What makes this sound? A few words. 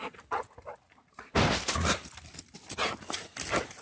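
dog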